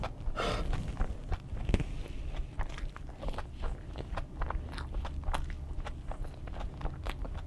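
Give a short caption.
Close-miked eating: a person biting into and chewing soft burger buns and chicken filling, with many small wet mouth clicks and smacks and a few brief louder rustles as the burger is pulled apart by hand.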